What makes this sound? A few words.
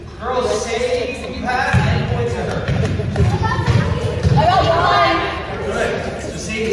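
referee whistle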